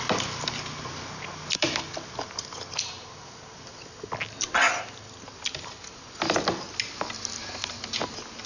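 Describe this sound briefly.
Close-miked sounds of eating by hand: chewing and lip smacks in irregular sharp clicks.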